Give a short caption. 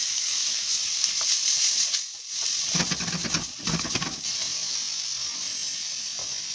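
Beef, onions and green peppers sizzling in a wok, a steady hiss.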